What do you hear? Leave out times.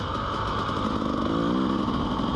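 2017 KTM EXC 300 two-stroke enduro engine under riding load, revving up through and falling back again and again as the throttle is worked.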